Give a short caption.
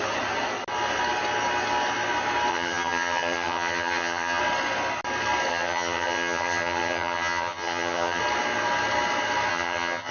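Hamilton Beach stand mixer's motor running at medium speed, its paddle beating butter, sugar and eggs in a steel bowl.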